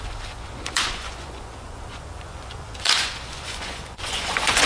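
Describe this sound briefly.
Dead brush and branches being pulled from a brush pile.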